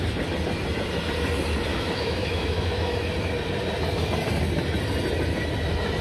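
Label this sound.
freight train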